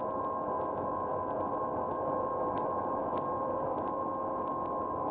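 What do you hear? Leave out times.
Dark ambient drone: several steady held tones over a dense hissing noise bed, with faint scattered crackles, unchanging throughout.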